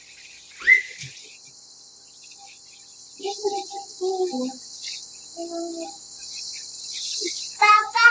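A young child's short vocal sounds over a steady high-pitched hiss: a brief rising squeal about half a second in, then a few short hummed notes near the middle.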